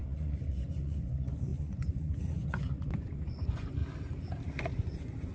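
Kitchen knife cutting raw beef on a wooden cutting board, with a few light knocks of the blade against the board, over a steady low rumble.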